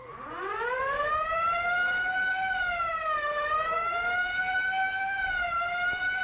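A long siren-like wail: it climbs from low over about the first second, holds with a slow wavering in pitch, and begins to slide down near the end.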